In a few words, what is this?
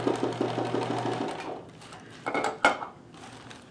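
sewing machine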